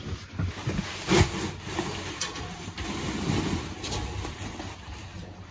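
Woven storage sacks being shifted and handled, rustling, with a few knocks; the loudest knock comes about one and a half seconds in.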